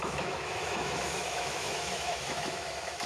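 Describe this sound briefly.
A purple single-car Keifuku Randen (Kitano Line) train passing close by.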